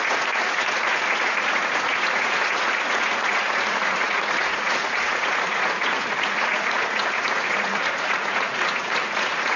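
An audience applauding: many hands clapping in a dense, steady patter that breaks out suddenly and keeps going.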